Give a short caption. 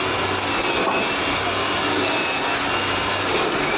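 A vehicle engine running steadily, with a faint thin high whine over it at times.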